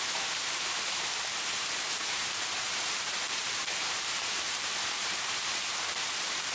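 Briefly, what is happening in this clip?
Steady faint hiss, strongest in the high range, with a few faint ticks.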